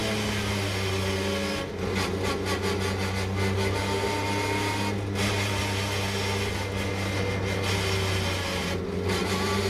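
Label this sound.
race car engine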